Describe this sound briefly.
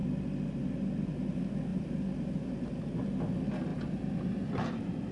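JCB 3DX backhoe loader's diesel engine running steadily while the backhoe bucket works rock slabs, with a few sharp knocks of steel bucket on stone.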